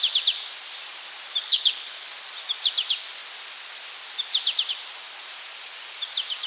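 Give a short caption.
Forest insect chorus: a steady high-pitched buzzing trill over faint, evenly repeated pulses.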